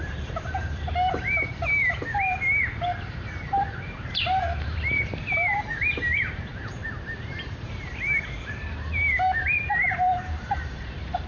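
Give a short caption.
A chorus of many birds chirping and calling, with dense short high chirps throughout.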